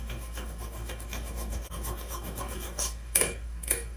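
A saw rasping back and forth through chokecherry wood to cut a turned goblet free of the lathe, with a few louder strokes about three seconds in.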